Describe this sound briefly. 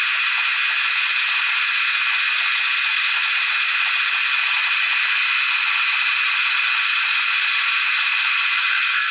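Metal lathe turning a steel shaft, its cutting sound played back at triple speed: a steady high hiss with a thin whine.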